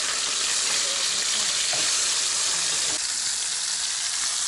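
Whole crucian carp frying in hot oil in a pan, a loud steady sizzle that eases slightly about three seconds in.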